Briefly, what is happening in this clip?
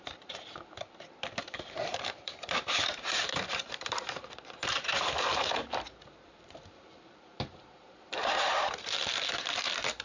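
Hands handling a vinyl figure, its clear plastic clamshell insert and its cardboard box: bursts of plastic and cardboard rustling and crinkling, with scattered light clicks and taps as pieces are moved and set down on a desk, and quiet gaps between.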